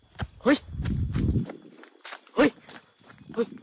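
A man's short startled shouts, three of them, with a burst of low rumbling handling and movement noise between the first two and a few sharp clicks.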